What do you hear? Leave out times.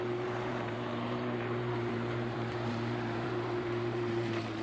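Bosch Rotak 34R corded electric lawn mower running with its 1300 W motor and blade spinning, cutting grass as it is pushed along.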